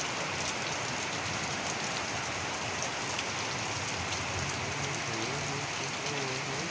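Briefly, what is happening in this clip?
Heavy rain falling steadily: a dense even hiss full of many small individual drop hits.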